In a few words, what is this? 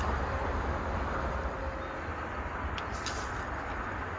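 fishing rod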